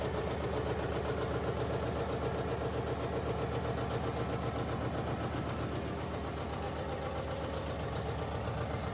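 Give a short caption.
John Deere tractor engine idling steadily, heard up close at the operator's platform.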